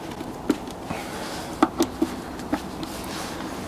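A few light, irregular clicks and taps of a screwdriver with a T27 Torx bit working loose the screws of a Harley-Davidson Sport Glide's air cleaner cover.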